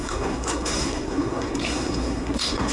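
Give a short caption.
Close-up chewing and biting of crispy fried chicken: scattered crunches and wet mouth clicks, with a handful of louder crunches spread through.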